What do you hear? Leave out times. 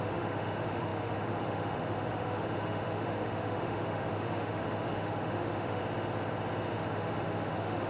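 A steady, even mechanical hum with a low drone, unchanging throughout.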